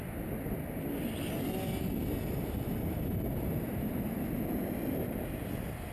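Wind buffeting the microphone with a steady low rumble. The electric motor and propeller of a Stryker-style foam flying-wing RC plane are heard faintly as a thin whine passing overhead about a second in.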